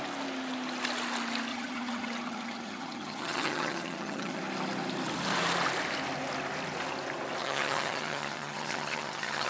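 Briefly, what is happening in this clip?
A Cobalt 24SD wake boat's engine drones at speed as the boat passes, over a steady rush of water and wind.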